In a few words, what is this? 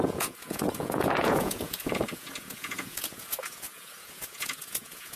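air rifle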